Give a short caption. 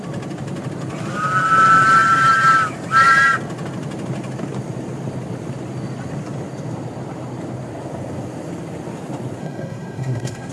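Miniature steam locomotive running steadily under way with a train.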